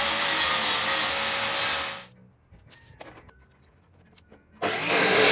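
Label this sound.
welder, chop saw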